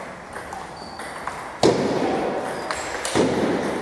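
Table tennis rally: the ball clicking off bats and the table at a quick, irregular rhythm, ringing in a large hall. Two much louder knocks come about two seconds in and again about a second and a half later.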